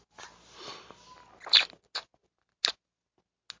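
Close-miked mouth sounds: a soft breathy rustle, then four short crisp lip clicks a little under a second apart, the first the loudest.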